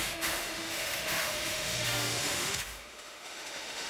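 Film trailer soundtrack: a loud rushing noise mixed with a few held low notes. It drops away sharply about three seconds in.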